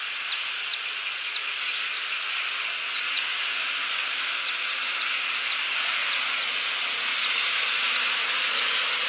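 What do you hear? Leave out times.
Steady rain falling on the nest: an even hiss with scattered small ticks of drops.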